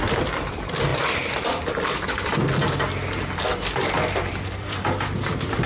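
Scrubba wash bag and wet laundry being handled: uneven rustling and small knocks, with no rhythm.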